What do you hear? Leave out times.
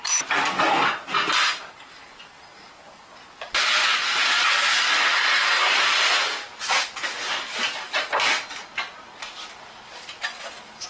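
Sharp metal clinks and knocks of a wrench on the circular saw's base.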